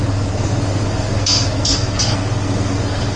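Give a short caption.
Pancakes frying in a pan with a steady hiss over a low hum.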